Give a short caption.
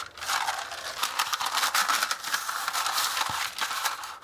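Hands kneading and shaping white-bread dough on a floured countertop and on a sheet of baking paper: bouts of scraping and rustling.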